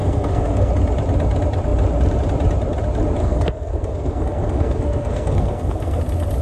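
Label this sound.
motorcycle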